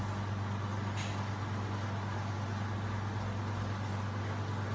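A steady low machine hum that holds at an even level, with one faint tick about one and a half seconds in.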